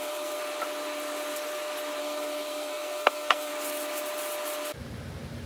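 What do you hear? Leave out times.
Rag rubbing wood stain into a hickory hammer handle.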